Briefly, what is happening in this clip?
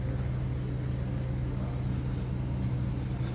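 A steady low machine hum holding an even pitch throughout.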